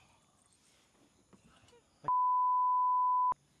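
A steady, loud single-pitch censor bleep lasting a little over a second, starting a little past halfway and cutting off abruptly, with all other sound muted under it. Before it there is only faint background.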